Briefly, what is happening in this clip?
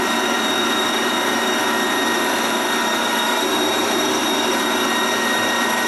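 Planetary stand mixer with a whisk attachment: scattered clicks and knocks.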